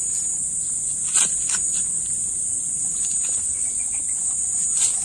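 Steady high-pitched chirring of insects, with a few light clicks and rustles from hands handling a tie about one and a half seconds in and again near the end.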